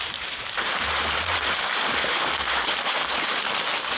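A bundle of dry grass rubbed and twisted hard between two hands against a rock: a dense crackling rustle as the stems break up. It starts about half a second in and stops near the end.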